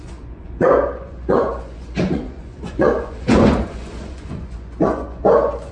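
A corgi barking: about eight short, sharp barks in two runs, starting about half a second in, with a short pause near the middle.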